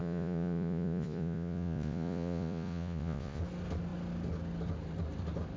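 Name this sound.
car engine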